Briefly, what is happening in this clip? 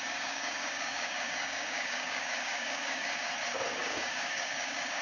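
A power tool running steadily as it shapes a new teflon insert for a worn ball joint.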